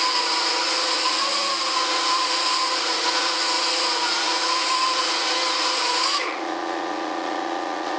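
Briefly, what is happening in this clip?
Air-powered DA (dual-action) sander running against the fuselage of a large RC jet, a steady whine that wavers slightly in pitch over a loud hiss.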